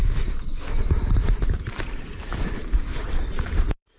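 Walking noise picked up by a GoPro Hero 10's built-in microphone: irregular footfalls and handling knocks over a low wind rumble. The sound cuts off suddenly just before the end.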